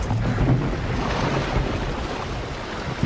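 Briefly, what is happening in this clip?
A wooden boat's transom cracking and splintering in several sharp snaps over a wash of rushing water.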